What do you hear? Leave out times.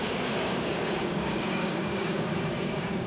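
Airbus A340-300's four CFM56 turbofan engines at takeoff power as the airliner climbs out overhead.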